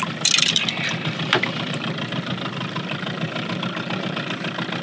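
Boat's outboard motor idling with a steady low hum. A short splash about half a second in and a sharp click about a second later.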